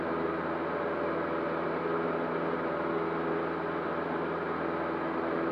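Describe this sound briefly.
Cessna 152's four-cylinder Lycoming engine and propeller droning steadily, heard inside the cabin, with no change in pitch or level.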